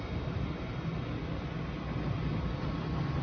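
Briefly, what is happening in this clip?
New York City Subway J train pulling into an underground station and braking to a stop. Its wheels clack over rail joints, a high brake and wheel squeal follows as it slows, and a steady low hum runs under it.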